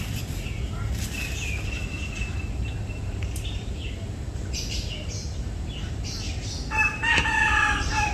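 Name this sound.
animal call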